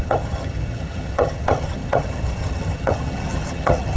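Chalk writing on a blackboard: about six sharp, irregular taps as the chalk strikes the board, with faint scraping between them.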